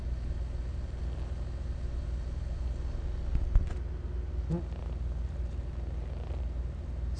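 Colony of German yellowjackets inside a nest hidden behind basement insulation, heard as a faint crackling and rustling over a low steady hum, with a couple of sharper clicks about halfway through.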